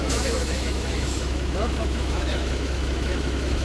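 Diesel engine of a KSRTC bus running with a steady low drone, heard from inside the driver's cab, with voices in the background.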